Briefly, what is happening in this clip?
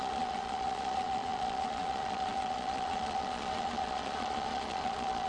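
Metal lathe running steadily with a high whine from its drive while taking a turning pass along a muzzle-brake blank.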